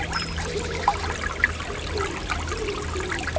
Chaumont-Gistoux, Belgique - The Train river
It's a funny name for a river, but there's nothing about a train there ! The river is called Train. It's a small stream inside a quiet district.